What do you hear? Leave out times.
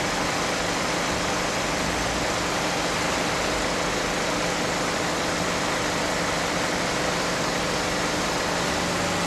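Engine idling steadily: an even low hum.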